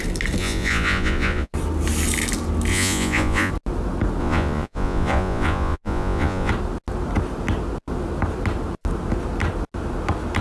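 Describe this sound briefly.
Plastic resin diamond-painting drills rattling in a plastic tray as they are poured.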